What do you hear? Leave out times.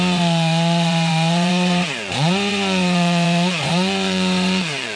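Chainsaw cutting cherry wood.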